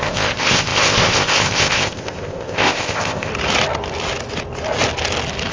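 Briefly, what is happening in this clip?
A bag being handled and pulled open, crinkling and rustling in irregular bursts.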